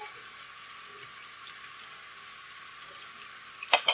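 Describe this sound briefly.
Ham cutlets deep-frying in a pot of oil: a steady sizzle peppered with small pops.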